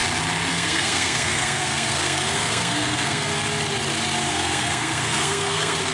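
Drag car's engine held at high revs during a burnout, its rear tyres spinning on the track with a dense hiss; the hiss cuts off near the end as the burnout stops.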